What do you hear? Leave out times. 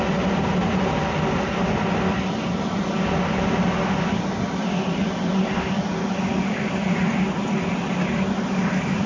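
Automated facade-cleaning machine running: a steady low mechanical hum with several steady higher tones, unchanging in level.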